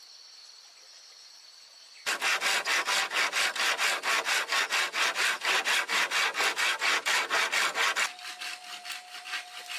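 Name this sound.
bamboo sawing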